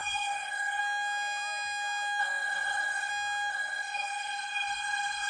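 Police siren that finishes its climb in pitch right at the start, then holds one steady high pitch with a long row of overtones.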